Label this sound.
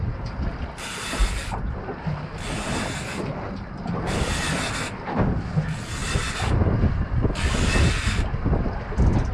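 fishing reel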